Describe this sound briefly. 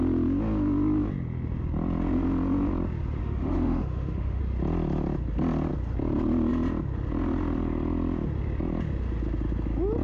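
Dirt bike engine being ridden on a trail, the throttle opening and closing so the engine note keeps rising and falling, with frequent knocks and rattles from the bike going over rough ground.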